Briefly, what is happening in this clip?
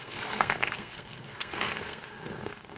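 Rubber-gloved hands squeezing a car sponge in thick laundry-detergent suds.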